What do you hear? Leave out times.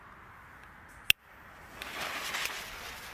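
A single sharp click.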